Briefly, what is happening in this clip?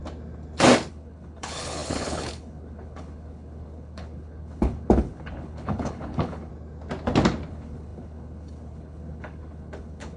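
Dehumidifier being taken apart: scattered short runs of a power driver backing out screws, with clicks and knocks of plastic and metal parts being handled. A steady low hum sits underneath.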